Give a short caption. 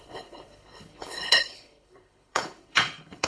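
Metal garlic press being squeezed, opened and knocked about over a bowl, giving a run of sharp metallic clicks and clinks at irregular intervals.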